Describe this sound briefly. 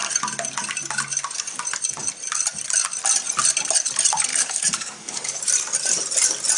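Metal balloon whisk beating raw eggs in a glass bowl: rapid, continuous clinking and scraping of the wires against the glass.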